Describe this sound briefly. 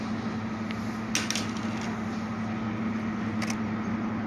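Diesel locomotive approaching under power with a steady engine hum that grows gradually louder as it nears. A few sharp clicks stand out over it.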